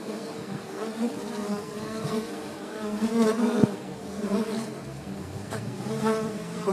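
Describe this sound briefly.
Honeybees buzzing close up at a top-bar hive entrance.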